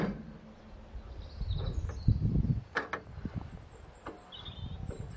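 Handling noise around a steel sawmill frame: a sudden scraping clatter at the start, then scattered knocks and low rumbling. Birds chirp faintly near the end.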